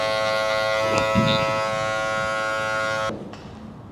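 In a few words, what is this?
hair clippers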